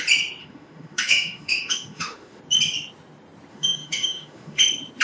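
Marker writing on a whiteboard: about ten short squeaky strokes, one after another, as the formula is written out.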